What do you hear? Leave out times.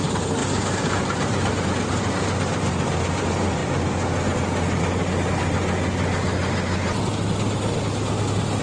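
Combine harvester cutting wheat: a steady low engine drone under a dense mechanical rush from the cutting and threshing gear.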